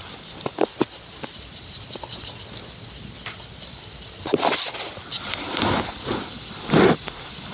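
A stylus scratching and tapping on a phone's glass screen in light, irregular strokes. A sharp click comes about halfway through, and there are two longer swishing rubs near it and a couple of seconds later.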